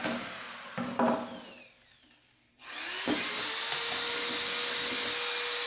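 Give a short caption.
Corded electric drill boring into white PVC pipe in two runs.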